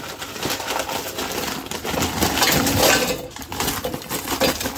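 Plastic bag of oven chips crinkling as the chips are shaken out, clattering and tumbling into a plastic air fryer basket in a dense run of small knocks and rustles.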